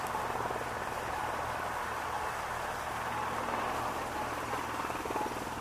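Sikorsky VH-3D Sea King helicopter (Marine One) flying in overhead, its rotor beating rapidly and evenly with the turbine engines running, at a steady level.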